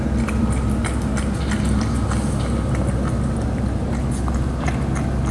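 Cat eating wet food from a bowl: faint, irregular wet chewing and mouth clicks, several a second.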